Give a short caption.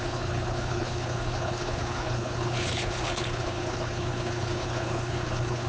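Steady low electrical or fan hum of room noise.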